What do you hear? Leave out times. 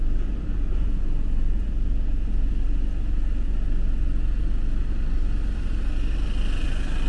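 City street ambience.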